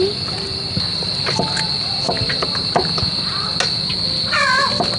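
Steady chirring of crickets with about five scattered, sharp knocks from a knife cutting jackfruit on a wooden board and duck eggs being cracked into a bowl.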